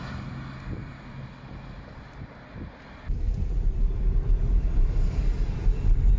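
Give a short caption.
Road traffic heard in several short cuts.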